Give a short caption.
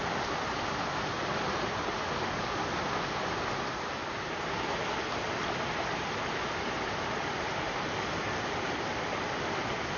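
Water rushing and splashing down the stepped pools of a stone fish ladder.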